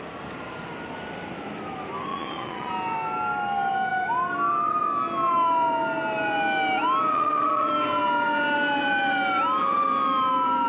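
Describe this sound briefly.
Fire engine siren sounding on an approaching rig: repeated rising and falling wails, with a lower tone sliding slowly down underneath.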